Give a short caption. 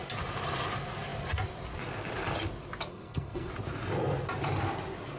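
Scattered light clicks and taps of a plastic spatula and plate as a fried chicken doughnut is lifted from the fryer oil and set on a paper towel to drain.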